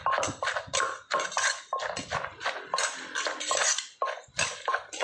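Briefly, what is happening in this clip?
Wooden pestle pounding and a metal spoon scraping and turning a wet noodle salad in a clay mortar: a fast, continuous run of knocks and clatter with a few brief pauses.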